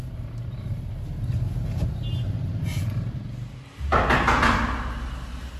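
Low, steady rumble of a moving vehicle's road and engine noise. About three and a half seconds in, the sound changes abruptly with a short, loud rush of noise, and a lower steady hum continues after it.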